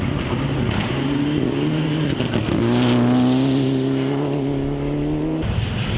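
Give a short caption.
Rally car engines at full throttle on a gravel stage, their pitch climbing and dropping through gear changes as one car after another passes, in a string of short clips with abrupt changes between them. Gravel spray and the odd tyre squeal run under the engines.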